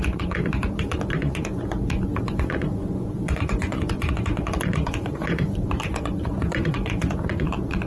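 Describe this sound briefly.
Steady, fast typing on a Mizar 60 60% mechanical keyboard fitted with Gateron Yellow linear switches, with KTT Sea Salt Lemon switches on the outer keys and a Koala switch under the space bar: a dense, uneven stream of key clacks. Its owner thinks it sounds weird.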